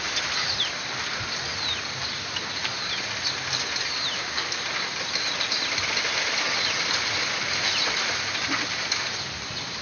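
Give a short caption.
Wind rustling through a bamboo grove in a steady hiss of leaves.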